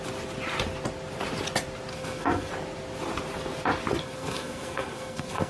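Handling noise from a cloth vacuum dust bag being turned over in the hands: fabric rustling with a few sharp knocks and taps, the loudest about two and a half seconds in, over a faint steady hum.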